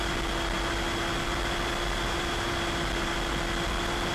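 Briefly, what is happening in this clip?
Multiplex EasyStar II RC plane's electric motor and pusher propeller running at a steady cruise throttle, a constant droning whine that holds one pitch throughout. Wind noise on the onboard camera's microphone rumbles underneath.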